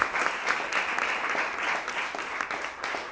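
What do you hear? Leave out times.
Applause.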